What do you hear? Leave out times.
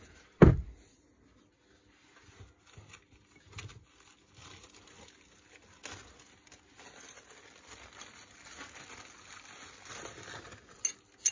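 Workbench handling of an electric motor's metal parts.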